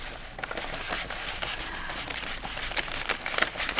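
Paper US dollar bills rustling and crinkling as a stack of notes is leafed through and sorted by hand, with many small flicks of paper.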